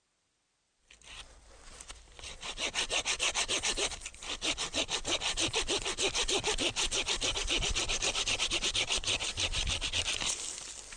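Hand saw cutting through a fallen branch in quick, steady back-and-forth strokes, starting about half a second in and stopping shortly before the end.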